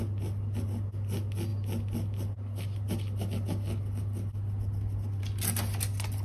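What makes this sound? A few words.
pencil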